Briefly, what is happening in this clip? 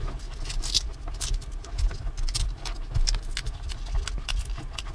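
Handling noises from prying the two-cell battery pack out of a Soundcore Motion 300 speaker's housing: scattered clicks, scrapes and crinkles of plastic, tape and foam.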